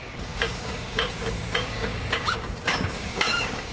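Repeated sharp metal-on-metal clinks, roughly every half second, each with a short ring, from a threaded steel screw jack stand being worked loose from under a lowered SUV.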